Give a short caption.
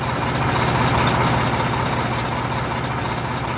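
Diesel engine of a large tour coach running, with a steady low pulse under a dense mechanical noise.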